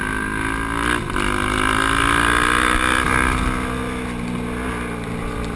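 Quad (ATV) engine running hard, its pitch climbing for a couple of seconds as it accelerates, holding, then easing off slightly near the end. A brief click about a second in.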